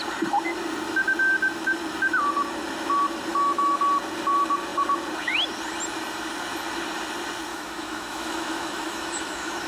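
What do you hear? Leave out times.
A solid-state-converted BC-455-B shortwave receiver is tuned across the band and played through an amplified speaker. Static hiss runs throughout, whistles sweep up and down in pitch as the dial passes signals, and Morse code signals beep on and off at several different pitches.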